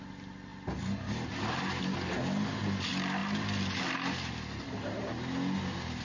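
Fiat Panda 4x4 engine idling, then revving hard about a second in as the car tries to drive out of deep mud, its wheels spinning. The engine note rises and falls in repeated surges.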